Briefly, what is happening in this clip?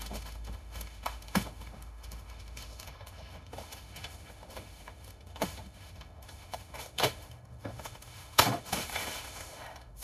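A thin clear plastic sheet rustling and crinkling as it is unfolded and spread over a folding table. Several sharp clicks and knocks come through.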